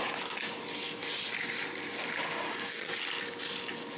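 Light rustling and handling noises from hands rummaging in a felt Christmas stocking and lifting out a packaged item, with one louder rustle about three seconds in.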